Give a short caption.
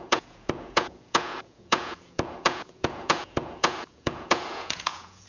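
Mallet blows on a leather pricking iron (diamond stitching chisel), driving a row of stitching holes through leather into a pounding board.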